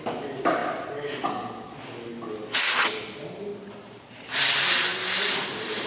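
Compressed air hissing in blasts from a blow-gun nozzle pressed onto a port of a BMW diesel oil-to-coolant heat exchanger being pressure-tested at around 5 bar. There is a brief loud blast about two and a half seconds in and a longer one near the end.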